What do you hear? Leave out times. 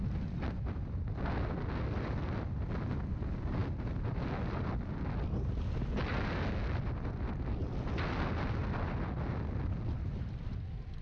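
Wind buffeting the microphone of an action camera on a mountain bike riding downhill: a steady low rumble that surges several times, with a few knocks from the bike going over rough ground.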